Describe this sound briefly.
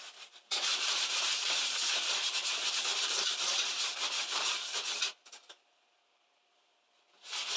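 Cloth rubbed briskly over a bare metal laptop keyboard plate, degreasing it so double-sided tape will hold. A few light clicks come first.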